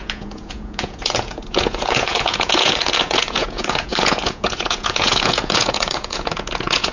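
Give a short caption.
Metallic foil blind bag crinkling and crackling as it is handled and pulled open at its seam by hand.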